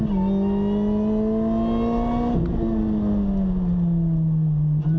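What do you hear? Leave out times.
Lotus Exige S engine heard from inside the cabin while driving.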